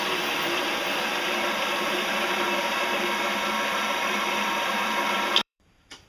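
Small benchtop metal lathe running at a steady speed, a steady hum and whine of several fixed pitches over a hiss, while it turns a plastic bearing blank. The sound cuts off abruptly about five seconds in, leaving near silence.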